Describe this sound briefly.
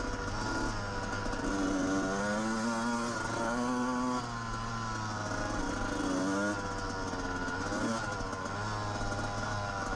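Suzuki RM125 single-cylinder two-stroke dirt bike engine being ridden, revving up and dropping back many times as the throttle is worked.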